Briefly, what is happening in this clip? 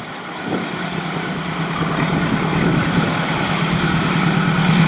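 KAI diesel-electric locomotive hauling a passenger train past at speed: the engine drone builds up and peaks.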